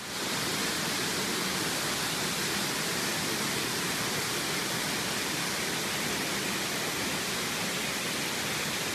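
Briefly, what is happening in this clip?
Waterfall: white water pouring over rock ledges, a steady rushing hiss with no pitch.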